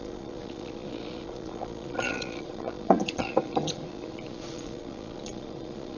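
Soft drinking and swallowing sounds about two seconds in, then a drinking glass set down on a countertop with a few light knocks and clicks, the loudest about three seconds in. A faint steady hum runs underneath.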